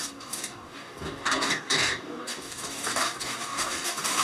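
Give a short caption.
Kitchen clatter of dishes and utensils being handled at the counter: a run of clinks and knocks.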